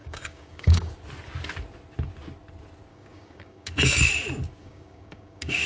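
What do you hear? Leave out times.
Bare brushed motor of a Bosch GBH 36VF-LI cordless SDS drill, out of its gearbox, test-run on its 36 V battery.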